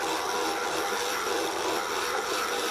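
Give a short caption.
Handheld rotary tool with a burr bit, its small motor whining steadily as it mills the surface of a plastic headlamp housing to prepare it for a plastic weld.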